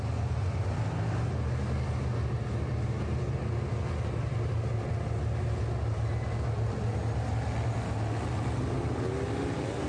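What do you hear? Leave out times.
Engines of a pack of dirt-track modified race cars running hard around the oval in a heat race. They make a steady, loud drone whose pitch shifts a little as cars pass.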